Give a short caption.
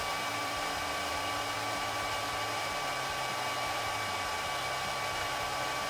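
Conair hair dryer running steadily, blowing hot air onto an action figure's plastic lower legs to soften them for a limb swap. It makes an even rushing noise with a thin high whine on top.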